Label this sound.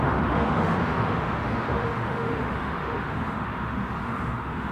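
ambient noise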